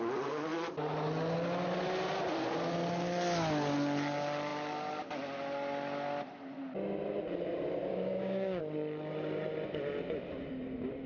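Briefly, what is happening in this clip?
Dacia Duster Pikes Peak race car with a Nissan GT-R twin-turbo V6, accelerating hard: the engine note climbs and drops several times as it shifts up through the gears.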